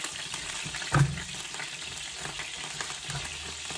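Hot oil sizzling steadily in a frying pan as a whole browned chicken is lifted out with spatulas. The utensils knock against the pan a few times, with the loudest knock, a dull thump, about a second in.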